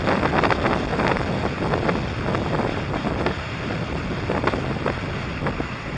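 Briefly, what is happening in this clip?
Motorcycle engine pulling away.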